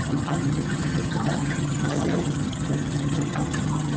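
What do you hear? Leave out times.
Sea water lapping and sloshing against a small boat's hull, with a few short knocks.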